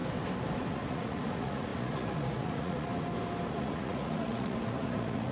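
Interior running noise of a JR Kyushu 817 series electric train: a steady rumble of wheels on rail with faint steady tones from its Hitachi IGBT-VVVF traction drive, as the train nears a station.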